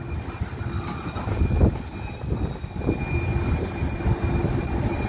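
Siemens S200 light rail car rolling slowly into a station platform: a low rumble of wheels on rail with a couple of knocks, and a steady hum that comes in about halfway through.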